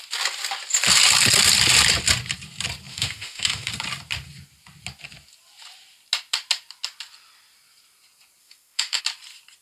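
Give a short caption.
Hard plastic toy pieces clicking and clacking against each other as they are handled.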